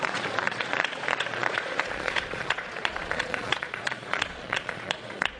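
Audience of students applauding, with many individual claps standing out, dying away near the end.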